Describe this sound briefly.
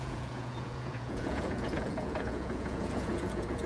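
Komatsu D61EX crawler bulldozer working, its diesel engine running steadily under the clank and grind of its tracks and blade pushing soil.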